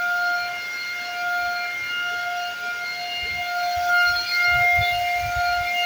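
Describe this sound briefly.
Handheld electric paint spray gun running with a steady high motor whine while spraying wood polish, its strength wavering slightly as the gun is moved.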